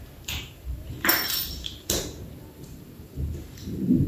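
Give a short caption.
Fluted metal pastry wheel cutting strips of puff pastry on parchment paper: faint rolling and scraping with a handful of sharp clicks as the metal cutter meets the worktop.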